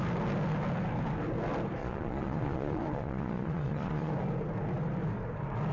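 Aerobatic display aircraft flying overhead: a loud, steady engine noise with a deep rumble, heavily overloading the recording.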